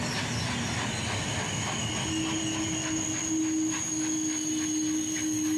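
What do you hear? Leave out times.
SNCF 141R Mikado steam locomotive pulling away.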